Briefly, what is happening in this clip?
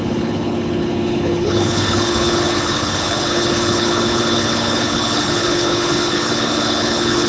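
Hydraulic power unit of a 315-ton metal scrap baler running steadily with a constant whine.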